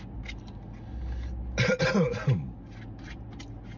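A man coughing and clearing his throat while eating, a short harsh fit of three quick bursts about two seconds in.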